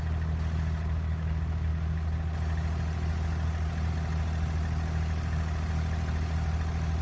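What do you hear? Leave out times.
Diesel engine of a wooden abra water taxi running steadily underway, heard on board: a constant low drone with a thin steady whine above it.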